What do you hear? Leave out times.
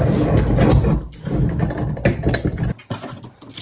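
Metal parts of a chainsaw mill handled and bolted together by hand: dense runs of clicking, clinking and rattling from steel tubes, brackets, nuts and bolts, broken by a few short pauses.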